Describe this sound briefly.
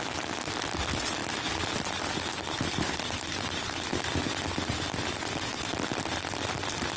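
Steady rain pouring down on a wet road, a dense, even hiss with many scattered sharp drop ticks close by.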